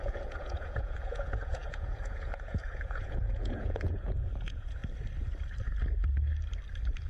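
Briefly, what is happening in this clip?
Muffled underwater noise recorded by a camera submerged in the net: a constant low rumble and gurgling water with scattered crackles, and a faint steady hum through it.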